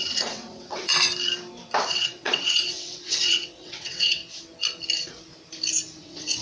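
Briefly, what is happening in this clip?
A metal fork stirring pancit canton seasoning powder and oil in a glass plate, scraping and clinking against the glass in repeated short strokes.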